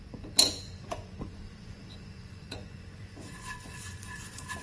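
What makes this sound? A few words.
spoon stirring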